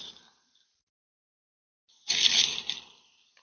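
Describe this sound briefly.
The wrap around an air layer's moss ball on a Japanese maple branch being peeled and torn open in four short crackling bursts.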